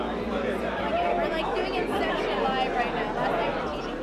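Several people talking over one another, with general convention-hall babble behind them.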